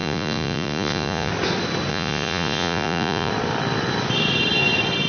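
Steady noise of riding a motorbike through dense city traffic: the bike's running and rolling noise among other scooters and motorcycles. A brief high tone sounds about two-thirds of the way in.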